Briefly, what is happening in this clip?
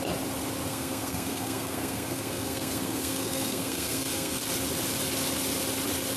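Shredded cabbage sizzling steadily in oil in a nonstick frying pan as it is stirred with a spatula.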